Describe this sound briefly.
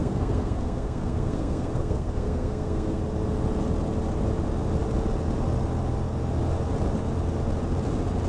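A 2006 Ducati Monster 620's air-cooled L-twin engine running at a steady cruise under a rush of wind noise.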